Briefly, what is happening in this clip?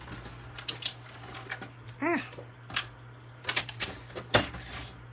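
Cardstock and craft tools handled on a table and the sheet set onto a paper trimmer: a run of sharp taps, clicks and paper rustles.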